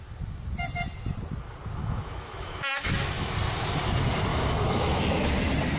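Czech Railways RegioNova diesel railcar sounding its horn: a faint short double toot about half a second in, then a loud short blast a couple of seconds later, followed by the swelling rumble of the railcar's wheels and engine as it runs past close by.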